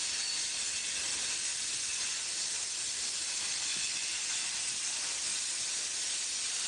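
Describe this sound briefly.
A passing train's cars rolling by on the rails: a steady rushing of wheels on track, with a few faint, brief squeals.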